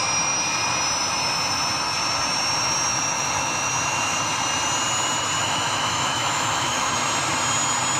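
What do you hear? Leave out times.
Airbus AS332 Super Puma's turboshaft engines starting up: a high turbine whine that keeps climbing in pitch over a steady rushing noise as the engines spool up.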